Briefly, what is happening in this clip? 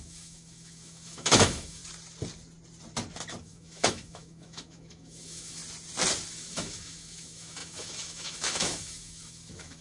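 Gloved hands pulling up weeds and dry grass.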